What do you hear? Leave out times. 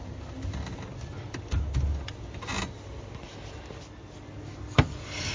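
Hands working the plastic screw-on lid and housing of an Adey MagnaClean Professional central heating filter: irregular clicks, knocks and rubbing as the lid is refitted.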